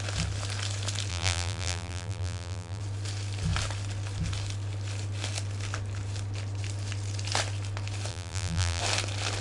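Crinkling and rustling of wrapping material being pulled off an action figure by hand, in irregular crackles, with a steady low hum underneath.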